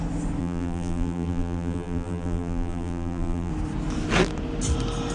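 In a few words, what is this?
vehicle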